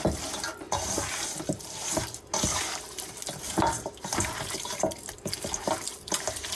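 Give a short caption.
Hands mixing oiled, spice-coated raw chicken legs in a stainless steel bowl: irregular wet squelches and slaps.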